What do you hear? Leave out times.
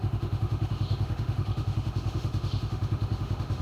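An engine running steadily at idle close by: a low, fast, even throb that holds the same pitch and level throughout.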